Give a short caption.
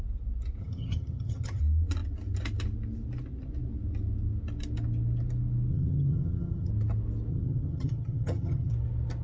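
Light clicks and taps of a die-cast toy funny car being handled, its hinged flip-up body lifted and moved.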